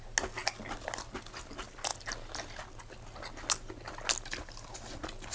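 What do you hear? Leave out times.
Close-miked eating sounds of a person eating pasta: continuous chewing and biting with many small wet mouth clicks.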